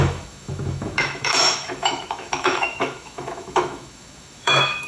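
A stainless electric kettle set down on a wooden table with a low thud, then light clinks of a porcelain gaiwan's lid against its bowl as the lid is fitted and the gaiwan lifted for a quick rinse of the tea leaves. A sharper ringing clink of porcelain comes near the end.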